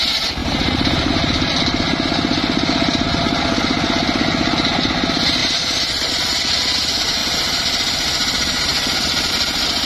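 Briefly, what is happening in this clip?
Homemade circular saw bench ripping logs of very hard timber into planks.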